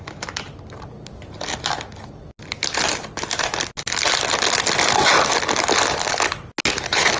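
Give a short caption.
Plastic snack wrappers and small candy packages crinkling as they are handled and set one by one into a plastic basket, in stretches of rustling with a few sharp taps in between.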